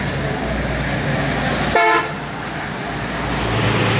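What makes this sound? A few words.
vehicle horn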